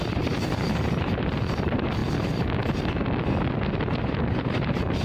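Steady wind rush buffeting a microphone held out of a moving passenger train's window, over the low running rumble of the train.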